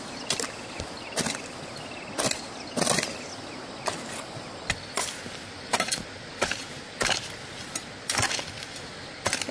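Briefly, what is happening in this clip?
Hand hoe chopping into dry, grassy soil.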